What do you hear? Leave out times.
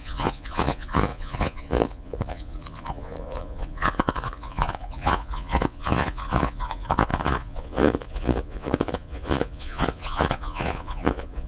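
Close-miked biting and crunching of small pieces of clear ice, with many sharp cracks and crunches in quick, irregular succession.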